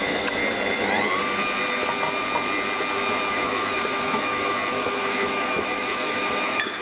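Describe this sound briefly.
Electric stand mixer running, its motor whining steadily while the flat beater mixes flour into a stiff cookie dough.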